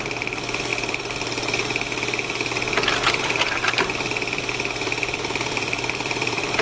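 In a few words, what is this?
machine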